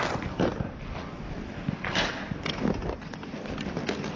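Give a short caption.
Inline skate wheels rolling and scraping on an asphalt rink, with many sharp clacks of hockey sticks scattered throughout.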